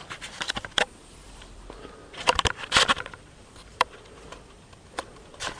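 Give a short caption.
Close handling noise: three bursts of rustling and scraping, with a few sharp clicks between them.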